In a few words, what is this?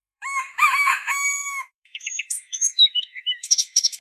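rooster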